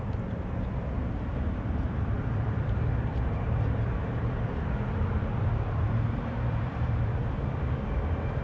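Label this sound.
jet engine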